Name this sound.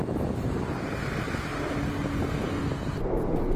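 propeller aircraft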